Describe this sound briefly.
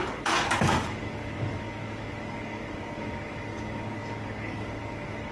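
Steady electrical hum of kitchen equipment with scattered clicks and knocks of handling.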